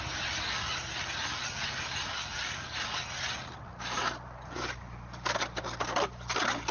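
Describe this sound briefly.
Hand ice auger being cranked through lake ice, its blades grinding and scraping steadily.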